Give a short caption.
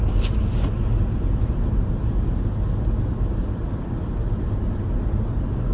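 Steady low rumble of a car's tyres and running gear on a snow-covered motorway, heard from inside the cabin.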